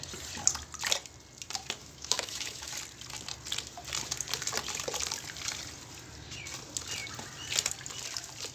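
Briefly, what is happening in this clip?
Wet cement and baking soda chunks crumbling and splashing into a basin of water, with squelching as hands squeeze the paste under the water. Short crackles and drips run throughout.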